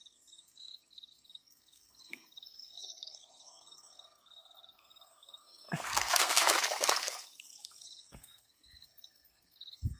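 Water splashing and sloshing for about a second and a half, some five and a half seconds in, with a short low thump near the end; night insects chirp in a steady pulsing row throughout.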